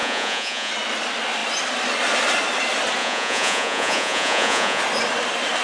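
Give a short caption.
Double-stack intermodal freight train's loaded well cars rolling past: a steady rolling noise with wheels clicking over the rail joints and a faint, thin high wheel squeal.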